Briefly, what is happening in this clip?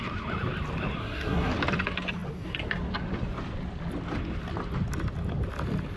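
Open-water ambience aboard a center-console fishing boat: wind on the microphone and water against the hull over a low steady hum, with scattered light clicks and knocks.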